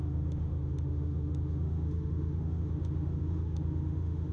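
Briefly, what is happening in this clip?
Ducati Monster 620's air-cooled V-twin running at a steady, even low speed while the motorcycle cruises slowly, heard from the rider's position.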